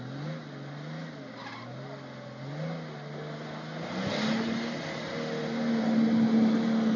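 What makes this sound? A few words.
soundtrack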